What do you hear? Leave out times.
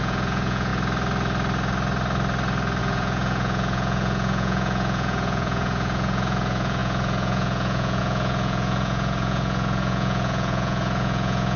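Small diesel engine running steadily under load, driving a rice milling machine with paddy fed from the hopper.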